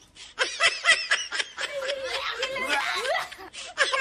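A person laughing in a run of short, quick laughs that starts about half a second in.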